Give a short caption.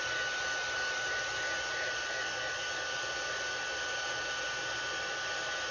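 Craft embossing heat tool running, blowing hot air with a steady rush and a thin steady high whine, heating clear glitter embossing powder on a stamped card so it melts.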